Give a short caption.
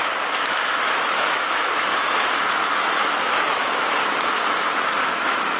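Steady wind and road noise from a Yamaha XT660 motorcycle riding along a road at speed, with wind rushing over the camera microphone.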